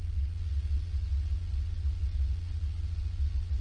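Steady low electrical mains hum with a few fainter higher overtones, unchanging throughout.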